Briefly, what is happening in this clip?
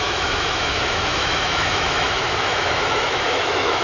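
Siemens Vectron electric locomotive's horn sounding a long multi-tone blast.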